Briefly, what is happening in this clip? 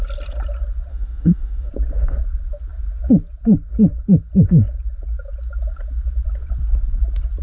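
Muffled underwater sound heard through a camera's waterproof housing: a steady low rumble of water.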